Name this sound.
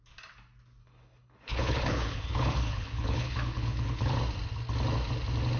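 motorcycle engine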